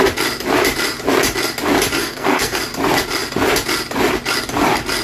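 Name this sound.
food chopper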